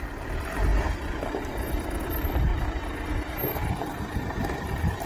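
Wind buffeting the microphone in uneven gusts, over the low, steady running of a Jeep Renegade Trailhawk's engine as it crawls on a steep rock slope.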